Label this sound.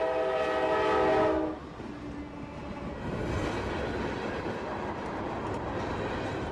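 freight train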